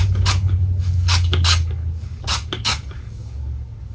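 Pump spray bottle of CHI 44 Iron Guard heat protectant misting the weave in a quick series of short hisses, about eight sprays over the first three seconds.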